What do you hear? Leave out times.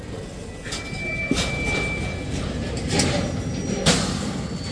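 Slow-moving freight train of centerbeam flatcars rolling past with a steady low rumble, broken by several sharp metallic bangs and clanks.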